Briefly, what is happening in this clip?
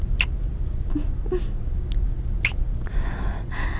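Close-miked kiss sounds from a woman.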